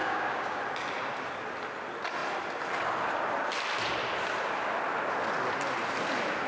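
Ice hockey play: skates scraping across the ice in a steady rush, broken by a few sharp clacks of sticks and puck.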